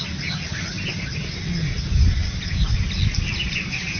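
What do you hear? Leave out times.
Outdoor forest ambience of birds chirping in quick, evenly repeated notes.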